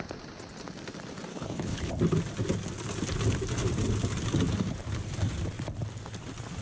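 Heavy rain pouring down onto the river and the kayak, with sharp ticks of drops striking close by. A low rumble swells in the middle and eases off again.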